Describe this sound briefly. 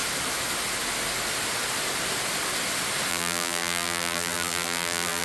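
Heavy rain pouring steadily on a corrugated sheet-metal roof, an even, unbroken hiss.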